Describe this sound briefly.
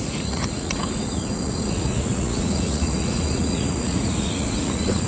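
Outdoor insect chorus: a steady high-pitched drone.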